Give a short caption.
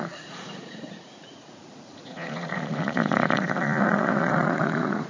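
An Australian Bulldog snoring in her sleep.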